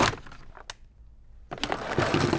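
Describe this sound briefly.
Rustling and clattering as the contents of a package are rummaged through.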